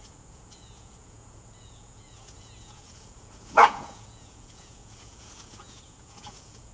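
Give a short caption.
Two dogs, a weimaraner puppy and a Rottweiler/Chow mix, play-fighting, with a few short barks.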